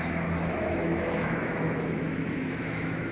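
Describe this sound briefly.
Steady vehicle noise: a motor engine running nearby.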